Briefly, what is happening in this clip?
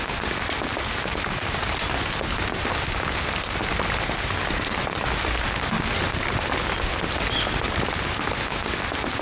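Heavy rain falling steadily on surfaces: a dense, even hiss with many sharp drop ticks all through.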